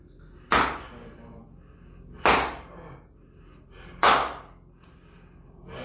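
Three sharp slapping strikes of hands on a bare back during a bonesetter's forceful manual treatment, evenly spaced about one and three-quarter seconds apart.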